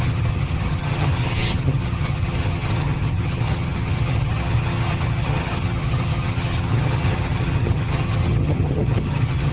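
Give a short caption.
An engine running steadily at idle.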